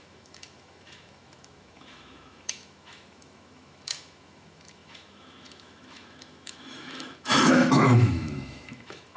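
A few faint, sharp clicks of small plastic toy parts being snapped together, then a person clearing their throat loudly for about a second and a half, near the end.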